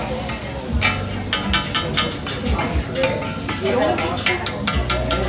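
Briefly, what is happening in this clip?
Metal spatulas chopping and scraping cabbage and fillings on a hot iron teppan griddle: a fast, uneven run of clicking strikes over a steady sizzle. This is the chopping-and-mixing stage of cooking monjayaki.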